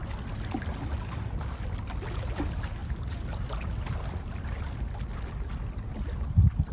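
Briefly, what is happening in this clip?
Gentle sea water lapping and splashing among concrete wave-breaker blocks, with a low rumble of wind on the phone's microphone.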